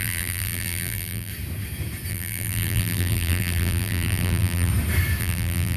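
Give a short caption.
Freight train of autorack cars and boxcars rolling past close by: a steady rumble and rattle of steel wheels on rail.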